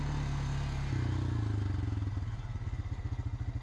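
ATV engine running while being ridden. Its note steps up about a second in, then slows to an even, pulsing beat through the second half.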